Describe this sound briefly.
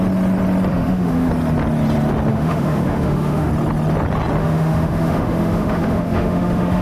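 Honda CB190R's single-cylinder engine running at a steady cruise.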